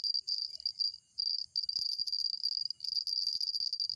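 Insects trilling in a steady, high, pulsing buzz that breaks off briefly about a second in, with a few faint clicks in the second half.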